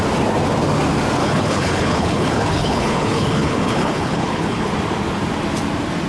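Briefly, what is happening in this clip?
Steady hum of road traffic: an even, continuous rumble and hiss.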